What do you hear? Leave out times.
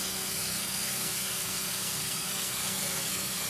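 Hammer-mill grinder running at full speed while grinding maize kernels into feed meal, with its hammers spinning at about 3000 rpm. A loud, continuous hiss of grain being shattered sits over a steady machine hum.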